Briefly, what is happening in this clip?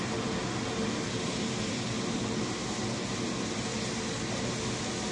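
Metal spatula stirring chopped vegetables in a large metal pot, with scattered scrapes and clinks against the pot's side.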